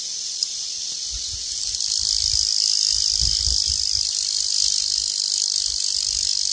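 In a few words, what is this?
insects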